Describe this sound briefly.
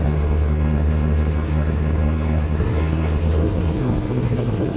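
A car driving, its engine hum and road noise heard from inside the cabin.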